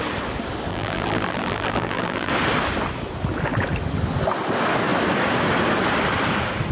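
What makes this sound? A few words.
ocean waves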